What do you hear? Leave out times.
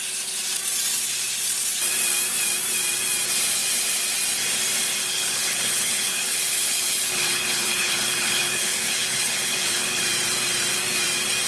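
Wood lathe spinning a spalted ash bowl while a tool works the wood, interrupted by quick cuts.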